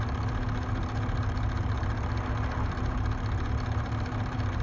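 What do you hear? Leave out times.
Detroit Diesel Series 40 inline-six diesel of a 2001 New Flyer D40LF transit bus running steadily with a deep rumble and a steady hum.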